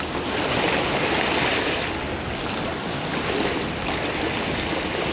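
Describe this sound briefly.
Estuary waves washing against the river bank on a very high tide, a steady rushing that swells and eases.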